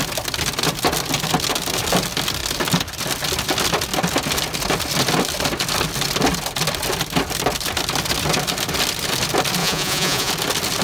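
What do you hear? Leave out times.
Hail and heavy rain drumming on a car's roof and windshield, heard from inside the cabin: a loud, dense, unbroken clatter of countless small impacts.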